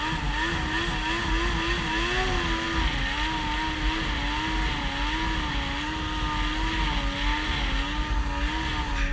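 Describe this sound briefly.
Yamaha SX Viper 700 triple two-stroke snowmobile engine running at a steady cruise, its pitch wavering gently up and down with small throttle changes, over a steady rushing noise.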